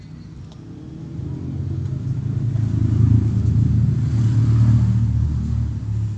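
A motor vehicle's engine rumble passing by, growing louder from about half a second in and fading away near the end.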